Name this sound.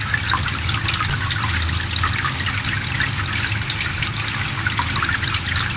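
water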